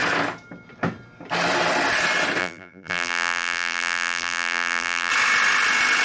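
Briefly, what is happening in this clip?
Handheld cordless power tool driving a bolt home: two short runs.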